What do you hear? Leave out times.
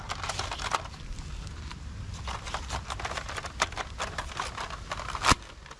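Plastic clicks and clacks from a red Nerf Mega blaster being loaded with darts and its slide pulled back to prime it. The sharp clicks come irregularly throughout, some in quick clusters.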